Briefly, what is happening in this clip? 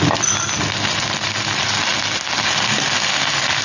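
Scrambled egg and leafy greens sizzling in hot oil in a steel wok, a steady frying hiss.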